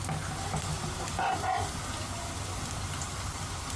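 Potato and rice-flour patties sizzling as they shallow-fry in oil in a nonstick pan, with a metal spatula clicking and scraping against the pan as it lifts a patty. The loudest scraping comes in two short strokes about one and a half seconds in.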